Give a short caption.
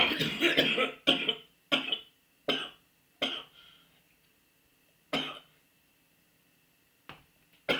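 A man coughing.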